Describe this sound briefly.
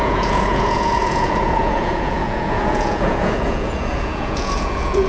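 Singapore MRT train running, heard inside the car: a steady rumble of wheels and motors.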